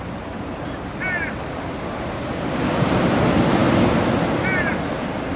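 Sea surf washing in, swelling to a louder rush around the middle. Gulls give two short calls, one a little over half a second in and another near the end.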